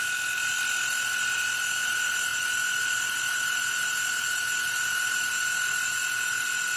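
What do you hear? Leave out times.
Milling machine running with a steady high whine while taking light skim cuts across an aluminium connecting rod's big end. The whine holds even all through.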